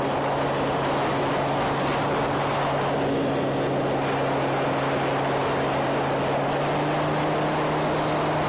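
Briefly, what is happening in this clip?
Electric RC plane's motor and propeller running steadily, picked up by the onboard microphone under a loud rush of wind noise.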